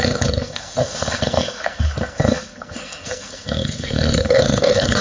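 English bulldog eating steak and kibble from a plastic bowl: chewing and heavy breathing through its nose in irregular bursts, loudest a little after three and a half seconds in.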